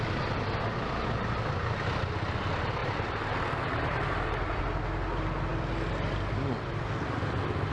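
Steady urban street noise: traffic running with a constant low rumble.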